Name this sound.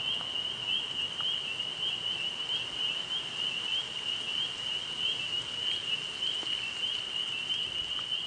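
thunder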